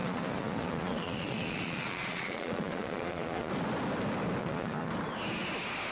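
Mascletà pyrotechnics: a very loud, continuous barrage of firecracker bangs with no gaps. Twice it is joined by a falling whistle, about a second in and again near the end.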